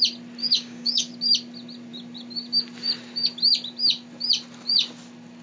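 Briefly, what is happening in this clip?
Black Copper Marans chicks hatching from their eggs, peeping.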